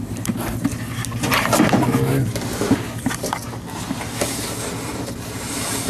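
Parts being rummaged on steel shelving: scattered knocks and clicks of boxes and parts being moved, the loudest knock about one and a half seconds in, then soft cardboard rustling and sliding as a small parts box is pulled off a shelf.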